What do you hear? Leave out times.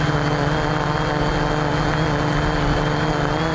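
Quadcopter's electric motors and propellers running in flight, heard from the onboard camera: a steady, loud hum of several close pitches with wind rush underneath.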